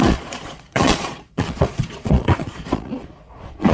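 Sneakers and cardboard shoeboxes being handled and set down: a string of short knocks and thuds with rustling between them.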